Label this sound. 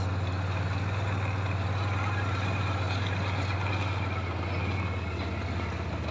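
ATV engine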